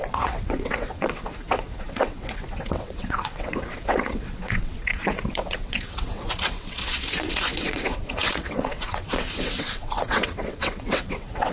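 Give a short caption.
Close-miked eating of a small strawberry ice cream cone: irregular bites and crisp crunches of the wafer cone with wet chewing in between, a few crunches louder than the rest.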